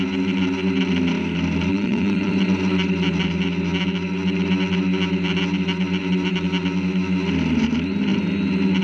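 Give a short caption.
Quadcopter drone's motors and propellers buzzing steadily in flight, heard close up from the camera mounted on the drone. The pitch dips and recovers briefly a few times as the throttle changes.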